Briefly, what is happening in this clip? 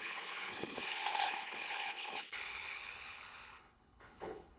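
Corded electric drill with a long twist bit running and cutting into the steel pedal support bracket, with a high, wavering whine.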